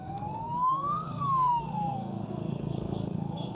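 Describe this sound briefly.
A siren wailing slowly.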